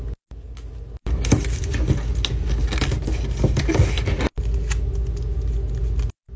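Paper being handled: a short stretch of scissors cutting a sheet of white paper, then a paper strip being folded and creased by hand, with rustling and a dense run of small crackles and clicks. The sound drops out abruptly a few times.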